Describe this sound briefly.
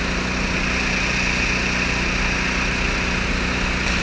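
A small boat's motor running at a steady speed, with wind and water rushing past the hull.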